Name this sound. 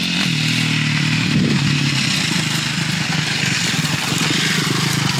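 motorcycle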